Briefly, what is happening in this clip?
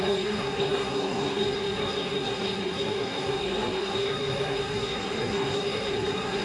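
Water-filtration canister vacuum cleaner running steadily while its hose draws on an upholstered chair, the air passing through thin paper filters meant to clog and choke the airflow.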